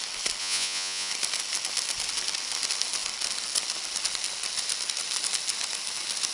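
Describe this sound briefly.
Stick (MMA) welding arc burning continuously: a steady, dense crackle and hiss from the electrode rod that never breaks off.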